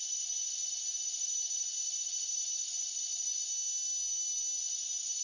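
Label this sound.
hammer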